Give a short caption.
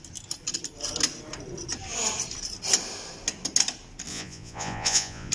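Scattered clicks, scrapes and light metallic clinks from a screwdriver and hands working on a partly dismantled HP LaserJet 1320 laser printer, a sheet-metal bracket being handled and lifted out of the frame.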